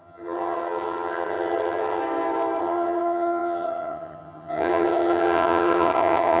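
Air horn of an NJ Transit ALP-46 electric locomotive blowing for a level crossing: two long, loud blasts with a half-second gap between them, about three and a half seconds in. The pitch of the second blast starts to slide down near the end as the locomotive passes.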